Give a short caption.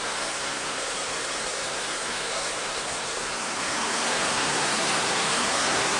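Virginia Hawkins Falls, a tiered waterfall cascading over rock ledges, rushing steadily.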